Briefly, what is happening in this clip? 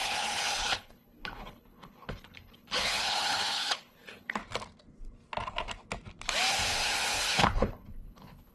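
Handheld electric drill-driver with a hex bit backing screws out of an R/C buggy's metal chassis plate.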